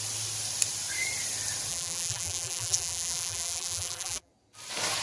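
Oil sizzling gently in an aluminium pot of browned onions over a low flame: a soft, steady crackle. It cuts out briefly near the end and comes back louder.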